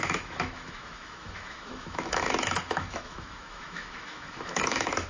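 Mini ratcheting screwdriver being worked, giving three short runs of rapid ratchet clicks, each about half a second long.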